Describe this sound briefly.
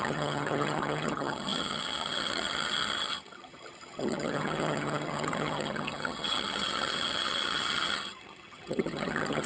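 Scuba diver breathing through a regulator, heard through the camera's underwater housing.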